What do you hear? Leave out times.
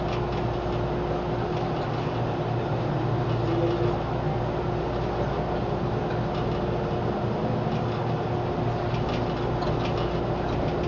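Onboard running sound of a JR 413 series electric train, heard inside its KuMoHa 413 motor car.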